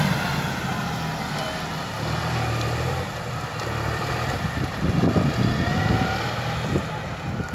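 Farm tractor engine running as the tractor pulls away with its front snow blade, its hum fading as it moves off. Wind gusts on the microphone in the second half.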